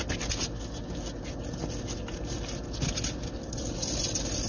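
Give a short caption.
Seasoning shaken from a cylindrical shaker canister onto raw chicken tenders on a foil-lined tray: granules pattering, with the canister rattling.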